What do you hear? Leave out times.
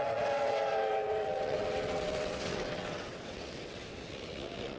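Triple-headed R class steam locomotives approaching and passing, the sound building as they near.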